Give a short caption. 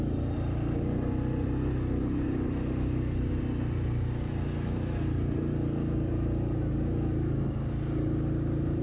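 Can-Am Outlander ATV engine running steadily under way on a gravel trail.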